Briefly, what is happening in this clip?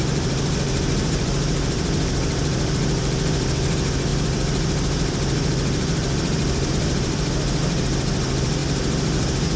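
Helicopter's engine and rotors running steadily: a loud, constant drone with an unchanging low hum.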